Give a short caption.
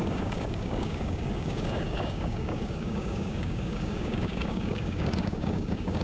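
Wind buffeting the microphone of a camera carried on a moving bicycle, a steady low rumble.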